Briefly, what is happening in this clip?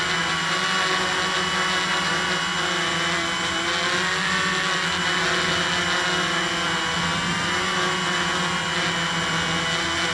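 RC Eye One Xtreme quadcopter's motors and propellers whirring steadily in flight, a loud, even whir over a strong low hum, heard up close from the action camera mounted on the quad.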